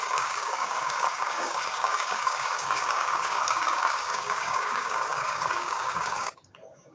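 Hot oil sizzling steadily as curry leaves, bay leaf and cinnamon fry in a small tempering pan, the tempering for a kadappa; the sizzle cuts off suddenly about six and a half seconds in.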